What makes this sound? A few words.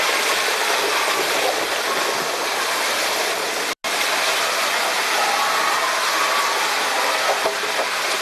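water slide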